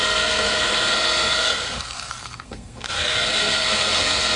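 Electric drill with a 3/32-inch bit running, boring holes down through plywood plates: a steady motor whine that stops about 1.5 seconds in and starts again, spinning up, about a second later.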